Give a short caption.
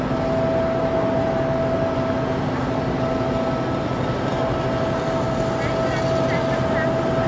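Riverside city ambience: a steady mechanical hum holding one constant tone throughout, over an even wash of background noise and the indistinct chatter of people nearby.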